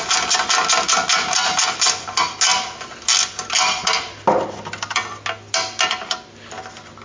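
Ratcheting wrench clicking as it tightens a bolt, about five even clicks a second at first, then slower, uneven clicks that die away near the end.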